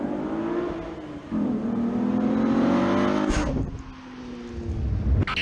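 2014 Camaro RS's 3.6-litre LFX V6 accelerating hard past, its engine note rising, dropping at a gear change about a second in, then rising again. A loud rush comes as it passes, about three and a half seconds in, and a lower, falling note follows as it drives away. A few sharp pops near the end.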